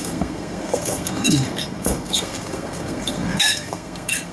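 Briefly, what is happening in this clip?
Metal spoon and fork clinking and scraping against plates and bowls, a scatter of sharp clinks at irregular moments.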